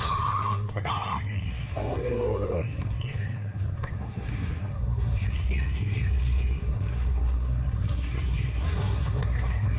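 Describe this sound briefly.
Backyard hens clucking and calling while foraging, with a few drawn-out calls that rise and fall in pitch, over a steady low rumble.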